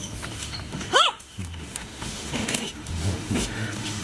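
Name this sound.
puppy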